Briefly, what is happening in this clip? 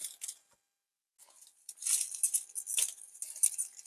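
Dry leaf litter and twigs crackling and rustling as hands work at the forest floor.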